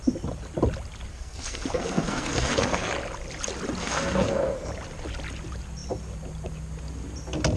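Kayak paddle strokes: the blade swishing and splashing through the water for a few seconds, with a few sharp knocks of the paddle against the kayak near the start and again near the end.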